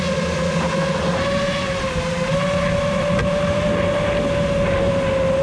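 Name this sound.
drone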